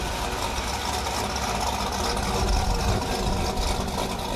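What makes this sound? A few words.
pickup truck engine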